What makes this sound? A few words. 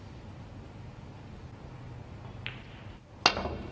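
snooker balls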